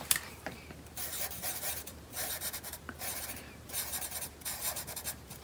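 Sharpie marker drawing on paper: faint, short strokes of the felt tip as a small flower is drawn.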